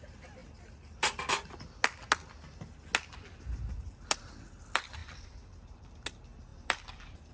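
About nine sharp hand claps at uneven intervals, meant to set off a hanging ghost decoration that does not respond. There is a brief low rumble about three and a half seconds in.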